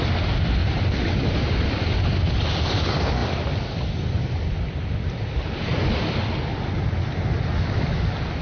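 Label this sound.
ocean waves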